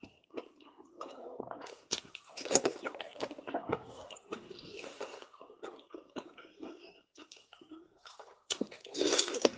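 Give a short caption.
People eating rice and pork curry by hand, heard close up: chewing, wet lip-smacking and crunching with many small clicks.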